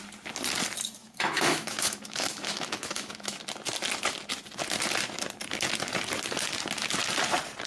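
Clear plastic punched sheet protector crinkling and rustling irregularly as hands handle it and work its contents out, loudest about one and a half seconds in.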